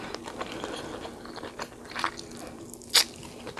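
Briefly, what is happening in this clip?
A person biting and chewing seafood-boil food close to the microphone, with scattered sharp, wet mouth clicks and smacks.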